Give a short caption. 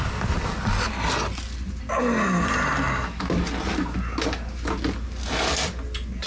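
A clear plastic bin holding glass jars and keyboard mylar sheets being picked up and moved on a workbench: rustling plastic and several light knocks.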